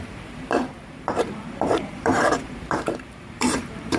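Metal spatula scraping and knocking against a wok as it turns over saucy cooked prawns: about eight short strokes, roughly two a second.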